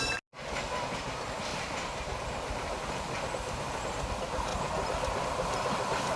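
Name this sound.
steam locomotive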